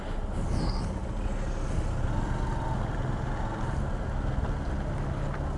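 Motorcycle engine running steadily at low speed in slow traffic, a constant low hum.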